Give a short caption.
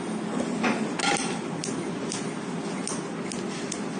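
Handling noise from a small plastic Bluetooth speaker and its cable.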